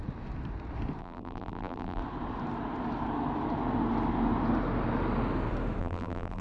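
A vehicle passing by, growing louder to a peak about halfway through and then fading away.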